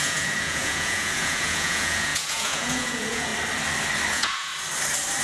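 Small electric motors of insect-class combat robots whirring steadily, a held high whine over dense mechanical noise, dipping briefly twice.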